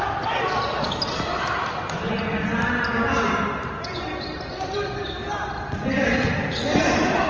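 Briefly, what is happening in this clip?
Sounds of a live basketball game in a large gym: the ball bouncing on the hardwood court, with voices calling and shouting throughout.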